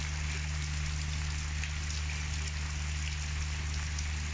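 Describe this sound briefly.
Steady rain falling on wet ground, with a constant low hum underneath.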